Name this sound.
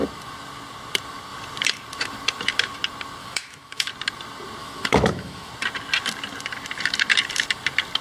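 plastic parts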